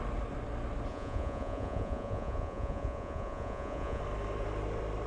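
BMW GS motorcycle running steadily at road speed, its engine note mixed with a heavy, even rumble of wind and road noise on the camera microphone.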